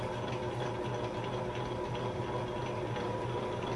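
Electric mixer motor running steadily while whipping egg whites for meringue: an even mechanical hum with no change in pitch.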